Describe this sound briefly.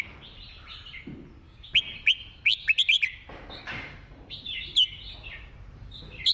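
Red-whiskered bulbul singing.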